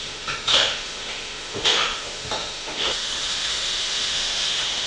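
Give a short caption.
Chunks of meat sizzling in hot oil in a wok, stirred with a spatula that repeatedly clacks and scrapes against the pan.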